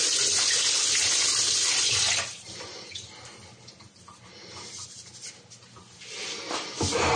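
Kitchen tap running as a knife is rinsed under it: a strong rush of water for about two and a half seconds, then quieter handling sounds, and the water running again near the end.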